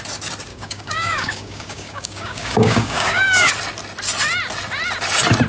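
Young kitten mewing: about four short, high-pitched mews, each rising and falling. A sharp knock about two and a half seconds in is the loudest sound.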